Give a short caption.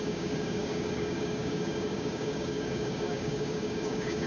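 Steady cabin drone of an Airbus A340-600 airliner with its Rolls-Royce Trent 500 engines running: an even rush of noise with a constant hum and faint higher whines, unchanging throughout.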